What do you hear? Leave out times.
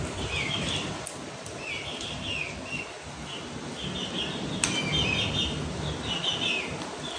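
High-pitched chirping.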